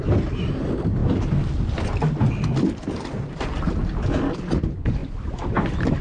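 Wind buffeting the microphone and the sea around a small boat, a steady rumbling noise, with scattered knocks and clatter, the sharpest about four and a half seconds in.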